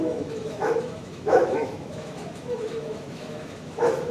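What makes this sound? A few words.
dog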